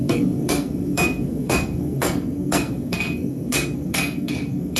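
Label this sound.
hammer on anvil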